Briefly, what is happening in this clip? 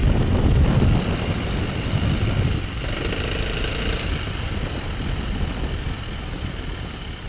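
Piaggio MP3 three-wheeled scooter riding along a road, heard from beneath its front end: heavy wind buffeting and tyre rumble over its running engine.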